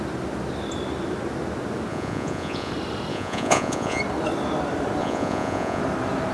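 Safetran crossing gate mechanisms releasing with a sharp click about three and a half seconds in as the gate arms start to rise, followed by a faint steady hum from the gate motors over a low outdoor rumble. A few faint bird chirps come just after the click.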